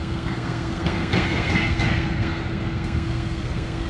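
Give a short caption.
Steady engine drone with a low rumble and a constant hum.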